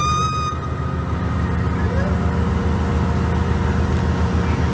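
A high-pitched call rises sharply and then holds steady for about a second, over a steady low mechanical hum. It is the unexplained call that the boater took for a siren or mermaid calling out to him.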